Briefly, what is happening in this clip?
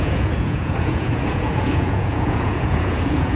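Norfolk Southern freight train rolling past: a steady low rumble of the cars on the rails.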